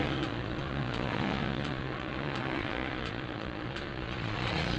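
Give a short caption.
Road traffic passing a stopped truck, heard from inside the cab: cars and motorcycles go by one after another, each swelling and fading.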